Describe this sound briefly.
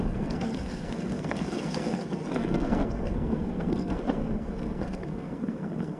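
Mountain bike rolling fast over a dirt trail strewn with leaves: a steady crunch and rustle of tyres on gravel and litter.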